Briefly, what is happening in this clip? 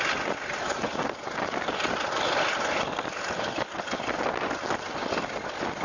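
Heritage passenger train running, heard from an open carriage window.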